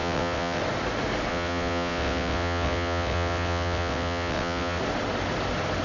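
Steady vehicle and traffic noise at a closed level crossing, with a low engine hum that sets in about one and a half seconds in.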